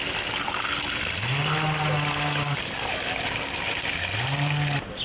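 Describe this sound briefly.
Water spraying from a garden hose onto a pony's coat.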